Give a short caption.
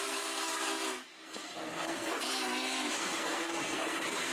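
Union Pacific 844, a 4-8-4 steam locomotive, blowing its chime steam whistle in several long blasts and a short one as it sounds for a grade crossing.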